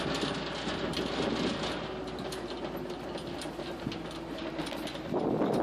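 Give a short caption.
An open swamp buggy driving over a dirt track: its engine runs and the open vehicle rattles.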